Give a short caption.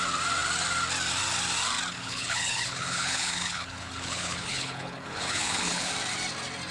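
Small electric motor of a remote-controlled toy tank whining as it drives across the floor, its pitch wavering.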